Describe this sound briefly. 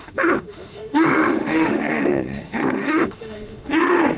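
An elephant trumpeting: a loud, long call that falls in pitch.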